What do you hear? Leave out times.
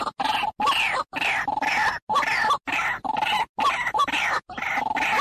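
White-breasted waterhen (ruak-ruak) calls, a recording played as a bird-trapping lure.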